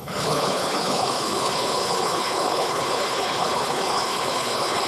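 Steady rushing hiss of a heating tool playing on the cylinder of a seized Piaggio Ciao M1M moped engine, warming it so the cylinder expands and frees the stuck piston. It starts a moment in and holds level.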